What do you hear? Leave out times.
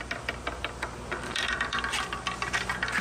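A marble rolling down a long straight wooden wave track, clacking over each dip in a quick, even run of knocks.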